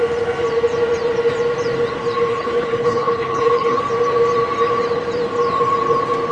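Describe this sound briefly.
Wheels of a Nankai 2300-series electric train squealing on a tight curve.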